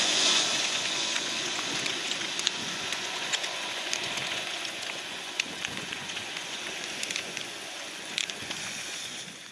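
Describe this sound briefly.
Wind and heavy rain buffet the microphone while a landing Airbus A320 airliner passes low on final approach.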